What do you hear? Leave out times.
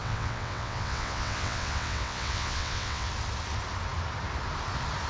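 Street traffic on a wet road.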